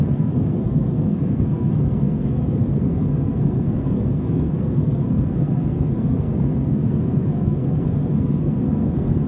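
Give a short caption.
Airliner cabin noise in flight: the steady low roar of the jet engines and rushing air heard through the cabin, with a faint, thin steady whine above it.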